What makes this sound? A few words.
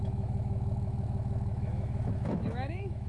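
engine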